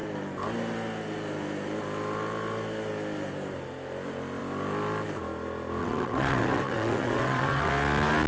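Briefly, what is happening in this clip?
Yamaha MT-07's 689 cc parallel-twin engine under way, its pitch rising and falling again and again as the throttle is opened and closed.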